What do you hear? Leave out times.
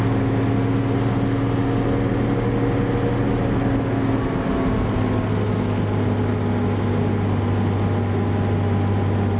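M18 Hellcat tank destroyer's Continental R-975 radial engine running steadily as the vehicle drives across grass, a loud, even, deep engine note throughout.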